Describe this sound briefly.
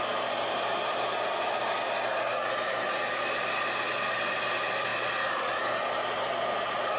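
Handheld hair dryer running steadily on one setting, blowing a puddle of fluid acrylic paint outward into a bloom.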